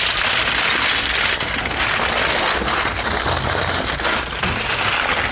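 Aluminium foil being folded and crumpled by hand around a turkey breast, a continuous crinkling and crackling.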